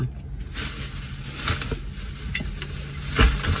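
Rustling and light clicks as store goods and their packaging are handled, with a dull thump about three and a half seconds in.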